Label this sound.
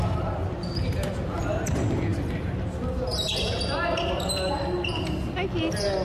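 volleyball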